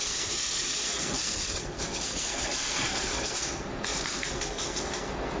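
Loose acrylic diamond-painting drills rattling in plastic as a bag and tray of them are handled: a rushing, hiss-like rattle in two spells of about two seconds each, then a few light clicks near the end.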